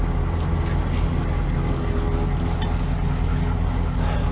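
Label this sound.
vehicle engine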